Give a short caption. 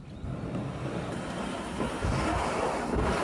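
Plastic kayak hull being slid over the tailgate into a pickup truck bed.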